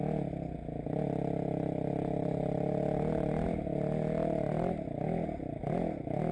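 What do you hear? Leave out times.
Motocross bike's engine heard from on board, revving up and down as the rider opens and closes the throttle around the dirt track. The pitch climbs and falls again and again, with short dips each time the throttle is rolled off.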